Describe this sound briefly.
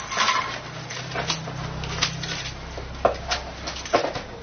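Crow moving about a wire cage and its wooden perches: scattered sharp clicks and knocks from claws and beak on wire and wood. A high, thin tone comes and goes in short stretches.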